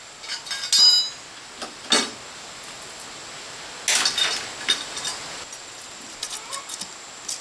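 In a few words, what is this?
metal clinks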